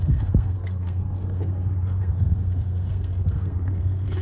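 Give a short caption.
A dry mud-and-sand ball crumbling in the hands.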